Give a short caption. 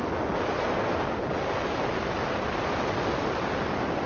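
Steady wind rushing and buffeting over a camera microphone while descending under an open parachute canopy.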